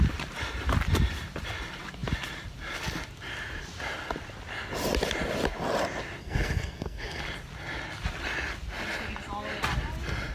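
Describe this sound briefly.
A hiker's footsteps and breathing on a forest trail, with uneven low rumbling from a body-worn camera moving and a few sharp clicks.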